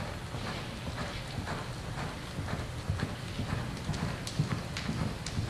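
Hoofbeats of a horse loping on soft arena dirt, a steady rhythm of muffled thuds about two to three a second.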